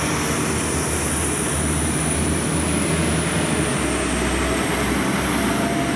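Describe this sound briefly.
Regional multiple-unit train running at a station platform.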